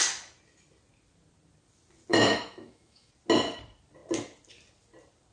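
Ceramic plate and bowl knocked by hand while eating: two loud clinks with a short ring about two and a half and three and a half seconds in, a softer one near the start, then a few light taps.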